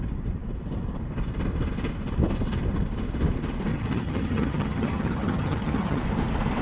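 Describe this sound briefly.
Two LMS Black Five 4-6-0 steam locomotives double-heading a passenger train, the rumble of the engines and coaches growing steadily louder as the train approaches.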